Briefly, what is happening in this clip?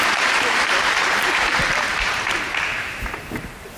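Audience applauding, starting at once, holding steady.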